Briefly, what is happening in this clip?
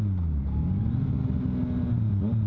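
A motorcycle engine heard from the rider's seat, pulling up a steep climb.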